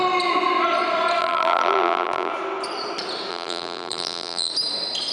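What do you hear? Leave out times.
Indoor basketball game in a large hall: sneakers squeaking on the court in many short high squeaks, a basketball bouncing as it is dribbled, and players calling out.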